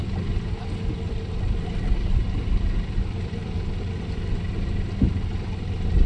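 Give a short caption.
Boat motor idling with a steady low rumble.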